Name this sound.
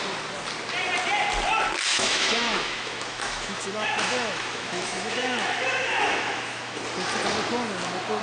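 hockey puck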